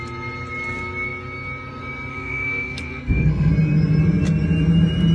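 Can-Am Maverick X3 Turbo RS side-by-side engine running, with a steady hum and a slowly rising whine. A louder, deeper hum comes in about three seconds in.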